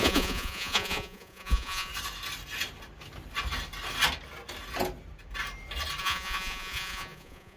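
Wires being handled and fed through a car's rusty sheet-metal body: irregular rubbing and scraping, with a few knocks against the metal.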